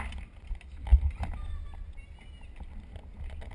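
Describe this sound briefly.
KZ125 kart's 125 cc two-stroke engine running at low revs.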